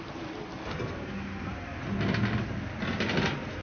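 A motorboat running on the river, its motor a steady mechanical drone with water churning and rushing past the hull.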